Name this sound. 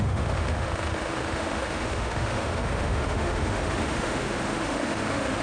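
helicopter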